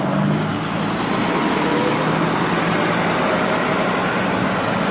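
Steady engine drone with a faint low hum under an even hiss.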